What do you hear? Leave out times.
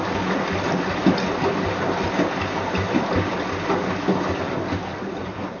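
Beko WMY 71483 LMB2 front-loading washing machine drum turning, with wet laundry sloshing and slapping through the water in the drum.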